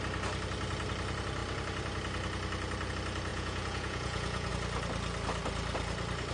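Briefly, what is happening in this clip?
Sonalika tractor's diesel engine running close by.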